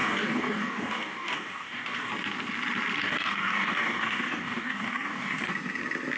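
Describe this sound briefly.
Model railway locomotive, a model of BR Standard tank engine 82029, running along the track: a faint steady motor hum with irregular small clicks from the wheels crossing rail joints and pointwork.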